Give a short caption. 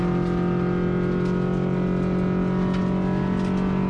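Rally car engine held at high revs over gravel.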